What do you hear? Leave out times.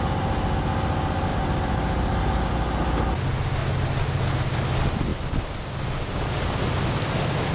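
Lobster boat's diesel engine running under way.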